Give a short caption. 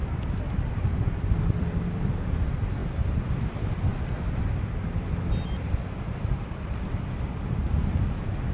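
Wind buffeting the microphone of a camera on a moving bicycle, a steady low rumble.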